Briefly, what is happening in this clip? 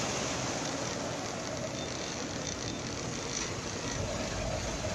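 Dense slow traffic of idling diesel trucks and small motorcycle engines, heard from a motorcycle filtering between lorries at walking pace.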